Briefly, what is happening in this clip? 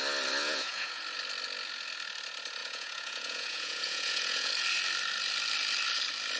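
Off-road dirt bike engine heard from on board while riding, revving up and down with the throttle, its pitch climbing and falling several times.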